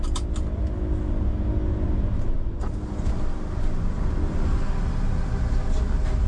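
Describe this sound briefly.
Citroën Jumper camper van driving slowly, heard from inside the cab as a steady low rumble of its diesel engine and tyres. A few sharp knocks and rattles come as the wheels roll over the ferry deck plates and onto the steel ramp.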